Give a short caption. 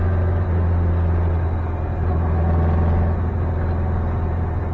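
Custom 1960 Volkswagen Beetle's fuel-injected engine and performance exhaust running steadily while driving, heard loud from inside the cabin as a low drone. The engine note rises a few times as the car picks up speed.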